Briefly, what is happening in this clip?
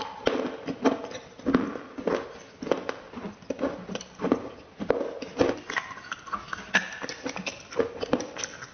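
Close-up crunching as pieces of a baked clay piggy bank (gullak) are bitten off and chewed.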